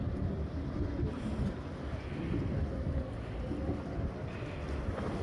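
Wind buffeting the phone's microphone in uneven gusts, over the wash of small sea waves against the rocks.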